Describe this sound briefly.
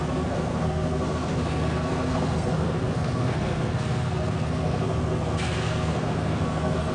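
Fishing-trawler engines running steadily under way, a low even hum.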